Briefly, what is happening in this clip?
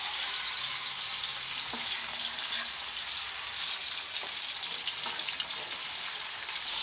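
A few sharp knocks and clicks.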